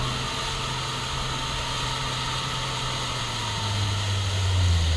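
Motorboat engine running with a steady low drone under a hiss of wind and rushing water; about four seconds in the drone drops in pitch and grows louder.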